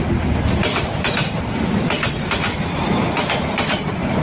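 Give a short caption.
Freight train of covered hopper cars and boxcars rolling past close by, its wheels rumbling and clicking rapidly and steadily over the rails.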